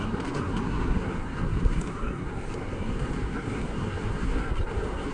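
New Holland T8.435 Blue Power tractor's FPT Cursor 9 six-cylinder diesel working hard as it passes close by, pulling a four-furrow reversible plough. It runs steadily under load with a high whine over the engine note, so loud that it sounds more like an aeroplane.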